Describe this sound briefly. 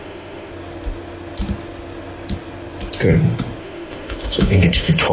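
Computer keyboard keys and mouse buttons clicking irregularly as shortcuts and selections are made.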